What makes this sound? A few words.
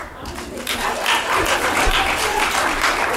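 applause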